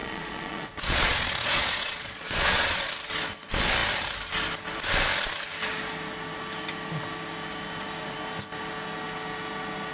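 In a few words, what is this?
chisel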